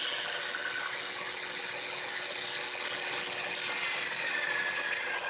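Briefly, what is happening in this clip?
Chicago Electric corded drill running steadily on power from a 6250-watt generator turned by a 24-volt DC motor.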